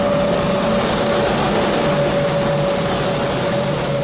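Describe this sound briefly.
A string of ÖBB electric locomotives, a Taurus leading a class 1144, running light and approaching.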